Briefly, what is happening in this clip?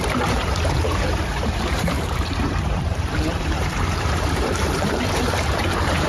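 Wind buffeting the microphone over small waves washing against the breakwater rocks, a steady rushing noise.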